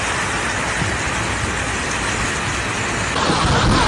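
Flash floodwater rushing, a steady noisy rush; a little over three seconds in it changes to a louder, lower rush of muddy floodwater.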